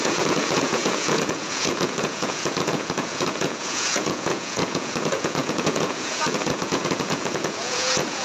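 Aerial fireworks display in full flow: many shells bursting and crackling in rapid, overlapping reports with no gap between them.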